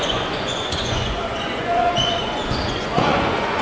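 Basketball game sound in a gym: a crowd murmuring and a ball bouncing on the court, with a few faint, brief high squeaks.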